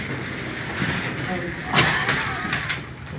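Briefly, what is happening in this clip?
Office chair casters rolling as the chair is wheeled in.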